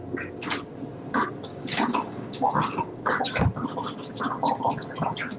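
Vinegar poured from a measuring cup into a disposable plastic water bottle: a faint, irregular trickle and splashing of liquid running into the bottle.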